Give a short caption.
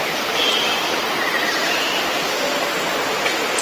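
Steady outdoor background hiss with scattered faint, short, high bird chirps.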